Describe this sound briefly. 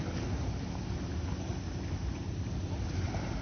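Wind buffeting the microphone with a steady low rumble, over small waves washing onto a sandy shore.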